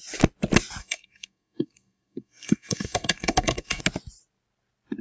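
Typing on a computer keyboard: two quick runs of keystrokes, the second starting nearly two and a half seconds in, with a couple of soft low knocks near the end.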